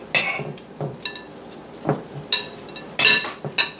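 Scattered clinks and taps of a glass mixing bowl and a foil-lined metal baking sheet, about eight in all, as gloved hands scoop a wet cauliflower and corned beef mixture and set it down as patties.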